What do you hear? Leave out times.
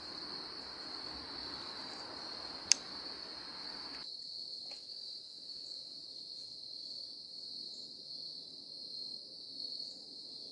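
Steady high-pitched chorus of insects such as crickets.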